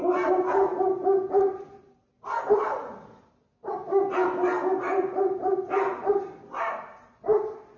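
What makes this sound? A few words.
dog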